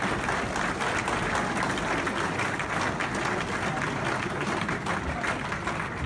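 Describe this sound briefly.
Crowd of spectators applauding: dense, steady clapping.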